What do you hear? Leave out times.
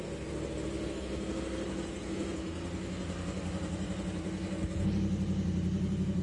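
2018 Yamaha R1's crossplane inline-four engine idling steadily, just after being started.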